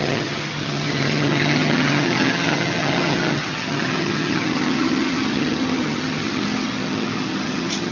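Steady rain hiss with a motor vehicle engine droning underneath, its drone dipping briefly about three seconds in. There is one sharp tick near the end.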